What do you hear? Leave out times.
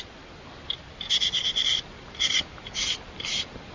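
Knife whittling a wooden stick.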